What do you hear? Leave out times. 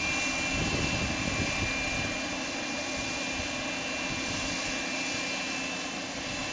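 Bombardier Challenger 350's two Honeywell HTF7350 turbofan engines running at taxi power.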